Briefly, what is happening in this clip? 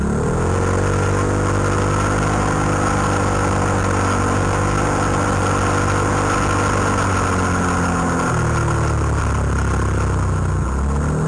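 Can-Am Renegade ATV's V-twin engine running hard under load.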